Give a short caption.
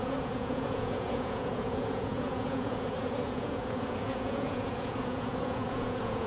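Honeybees buzzing steadily in a dense hum over an open hive as a frame covered in bees is lifted out.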